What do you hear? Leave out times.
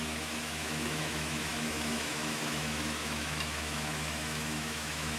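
A machine's engine or motor running at a steady speed, with a few faint clicks along the way.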